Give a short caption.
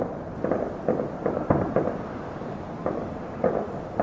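Distant fireworks display.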